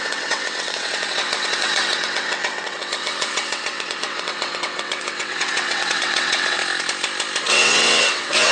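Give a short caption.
Large Husqvarna chainsaw at full throttle cutting into a big poplar trunk, the engine pitch sagging and recovering over and over as the chain bites, with two short let-offs.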